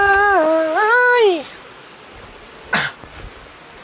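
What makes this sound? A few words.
human voice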